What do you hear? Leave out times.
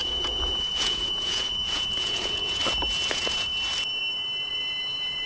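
A high-pitched steady ringing tone.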